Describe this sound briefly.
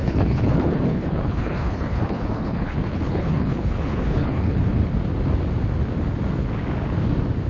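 Wind rushing over the microphone of a camera moving fast down a ski slope, a steady low rumble, mixed with the hiss of sliding over packed snow.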